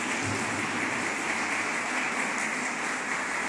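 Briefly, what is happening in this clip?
Audience applauding.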